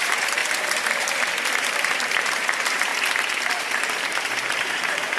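Crowd applauding, a dense and steady clapping from many hands.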